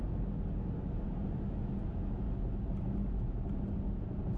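Steady low rumble of a car cruising at highway speed, heard from inside the cabin: tyre and engine noise with a constant hum.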